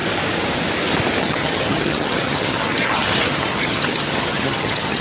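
Steady outdoor background hiss with a few faint clicks and a short louder burst of noise about three seconds in.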